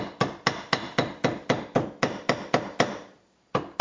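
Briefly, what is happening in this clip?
Hammer tapping gasket paper against the metal flange of a small air compressor, cutting a gasket out against its edge.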